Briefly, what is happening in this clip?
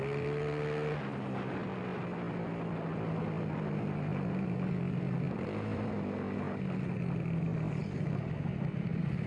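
Yamaha Mio scooter with a fresh 58.5 mm big-bore cylinder block, its single-cylinder engine and exhaust heard while riding.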